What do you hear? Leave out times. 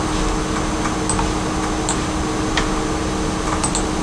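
A handful of faint, scattered computer mouse clicks over a steady electrical hum and microphone hiss.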